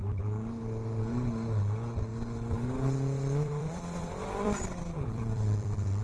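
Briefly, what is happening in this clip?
Off-road race vehicle's engine heard from inside the cab during a race, revving up and falling back again and again as the driver accelerates, shifts and lifts.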